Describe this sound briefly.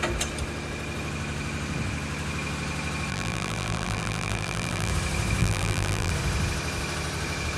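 An engine running steadily at an even speed, with a thin high whine over it.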